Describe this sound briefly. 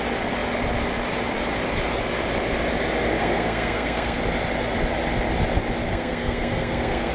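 2004 Payne teardrop 3.5-ton central air conditioner running steadily: the condenser fan's rush of air over a steady hum from its Copeland reciprocating compressor.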